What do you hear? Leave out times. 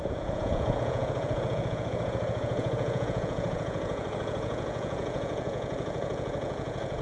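Wind buffeting the microphone over a 125cc motorcycle engine running at low speed, with gusts coming and going.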